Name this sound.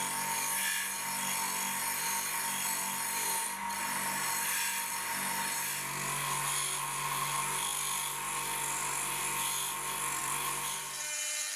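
rotary tool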